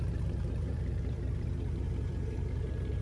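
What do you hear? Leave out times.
Freshly overhauled Mercruiser 8.1-litre (496 cubic inch) big-block V8 marine engine idling steadily.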